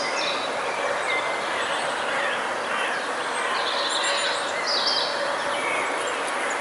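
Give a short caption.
Scattered short bird calls over steady background noise, with a faint steady hum under them.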